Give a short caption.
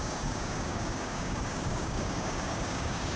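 Sea waves breaking and washing up a sandy beach, a steady surf noise, with wind buffeting the microphone.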